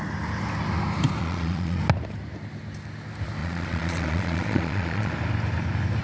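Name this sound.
fireworks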